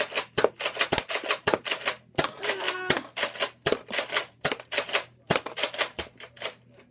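Nerf blaster fired in rapid succession: a dense run of sharp clicks and snaps, several a second, with a short vocal grunt midway.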